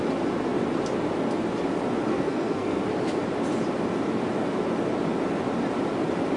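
Steady cabin noise inside a Boeing 787 Dreamliner: an even rush of airflow and engine sound, with a few faint ticks.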